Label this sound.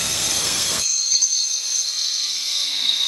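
cut-off saw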